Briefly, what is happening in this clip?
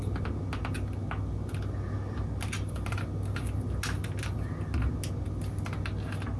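Irregular clicks and taps of hard plastic being handled: a PVC figure being fitted onto and turned on its clear plastic base, over a steady low hum.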